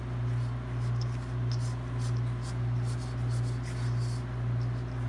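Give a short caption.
Spatula stirring and scraping a shredded sweet potato and flour mix in a stainless steel bowl, faint short scrapes over a loud, steady low hum.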